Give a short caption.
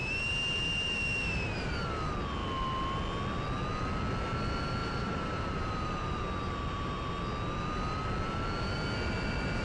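Brushless electric motor (Sunnysky 1240 kV) spinning an 8x6 propeller on a Mini Talon FPV plane, heard from on board over a steady rush of wind.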